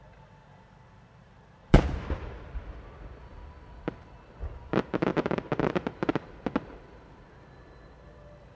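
A 12-inch aerial firework shell bursts with one loud boom about two seconds in, which rings out and fades over a second or so. About three seconds later comes a rapid string of many sharp cracks lasting under two seconds: the small sub-shells of the burst going off one after another.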